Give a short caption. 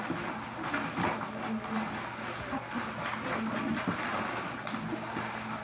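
Siberian husky puppies and their mother making soft, low whimpering and cooing sounds while the puppies nurse, with small scuffs and clicks of movement in the bedding.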